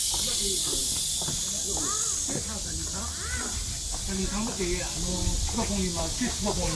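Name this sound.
cicadas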